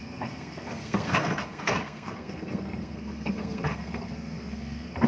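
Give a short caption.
JCB tracked excavator's diesel engine running steadily.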